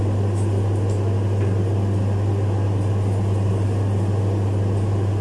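Steady low hum with a faint even hiss, holding at one level throughout, with no distinct events.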